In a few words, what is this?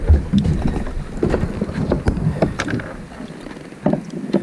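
fish handling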